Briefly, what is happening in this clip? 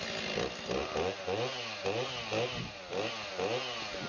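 Stihl 029 two-stroke chainsaw.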